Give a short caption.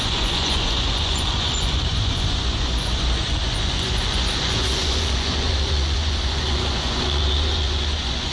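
City street traffic with a diesel city bus running close by.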